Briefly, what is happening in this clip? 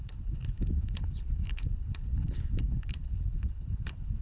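Irregular light clicks and crackles of fingers positioning a vinyl overlay strip on a plastic grille bar, over a low rumble of wind on the microphone.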